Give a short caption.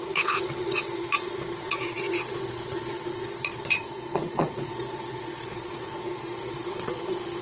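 Electric stand mixer running steadily with a motor whine, its flat beater working flour and applesauce into cake batter in a glass bowl, with a few light clicks. Its owner says the mixer sounds as if it needs taking apart and fixing.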